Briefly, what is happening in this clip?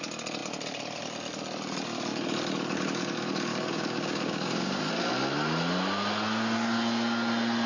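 Redmax 8500 backpack leaf blower's two-stroke engine starting up and running at idle with a steady rush of fan noise.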